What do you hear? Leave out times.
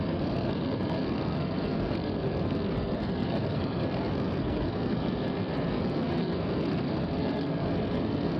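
Steady roar of airliner cabin noise inside an Airbus A320: its engines and the rush of air over the fuselage.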